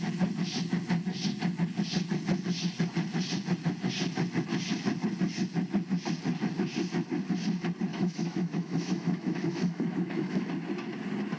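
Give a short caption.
Steam locomotive hauling a passenger train.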